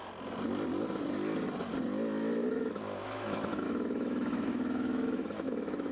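Dirt bike engine revving up and down on a trail ride. The throttle comes off briefly just after the start, then the revs climb and waver before holding fairly steady through the second half.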